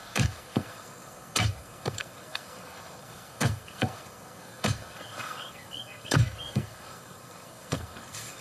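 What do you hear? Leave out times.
A heavy hand tool striking again and again, about eighteen hard blows. The first few come unevenly, some in quick pairs.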